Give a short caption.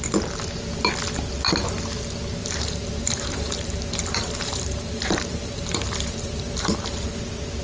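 Close-miked eating sounds: about fifteen sharp clicks and taps scattered over a faint steady hum.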